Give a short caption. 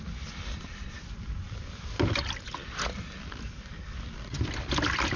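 Sandpaper rubbed by hand over a plastic car headlight lens to take off the weathered, clouded surface: an uneven scratchy rubbing.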